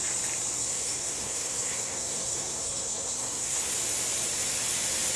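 Paint roller working a wet DuraTex texture coating over a speaker cabinet: a steady high hiss with a few faint clicks, growing a little louder about two thirds of the way in.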